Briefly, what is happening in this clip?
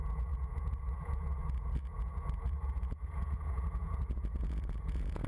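Steady, heavy low rumble of wind buffeting a moving camera's microphone, with road noise from a fast descent on asphalt.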